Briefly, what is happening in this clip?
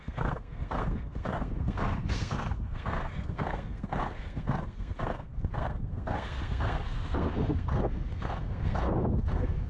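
A horse cantering on a sand track.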